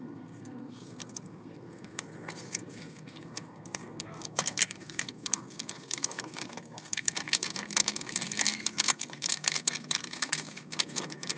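Backing liner being peeled off the double-sided tape on a carbon-fibre-print leather anti-kick pad: a dense crackling and crinkling of the liner that starts about four seconds in and grows louder.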